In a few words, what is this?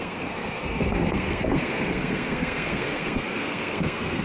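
surf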